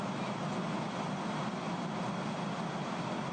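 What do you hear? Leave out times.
Steady cabin noise of a Boeing 727 in flight: a constant rumble with a rush of air.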